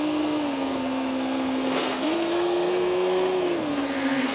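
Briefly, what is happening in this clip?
Railway snow blower working through deep snow.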